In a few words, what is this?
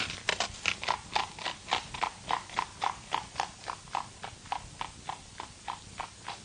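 horse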